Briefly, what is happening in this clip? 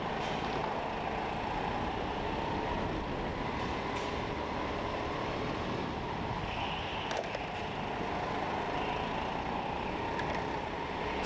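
Racing kart's motor running continuously, heard from on board, its pitch slowly rising and falling as the kart accelerates and brakes through the corners. A few brief knocks cut through.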